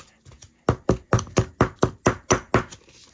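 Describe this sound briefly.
A baseball card being handled into a rigid clear plastic toploader: scattered small plastic clicks and rustles.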